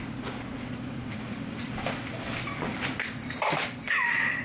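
Feet thumping on a floor a few times as a person runs and kicks about, then near the end a loud, high excited squeal that falls in pitch, over a steady low hum.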